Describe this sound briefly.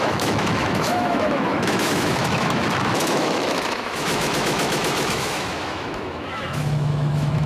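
Gunfire in rapid, repeated bursts, machine-gun fire mixed with single shots.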